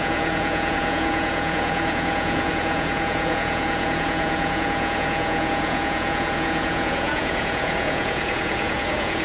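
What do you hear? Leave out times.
Band sawmill machinery running.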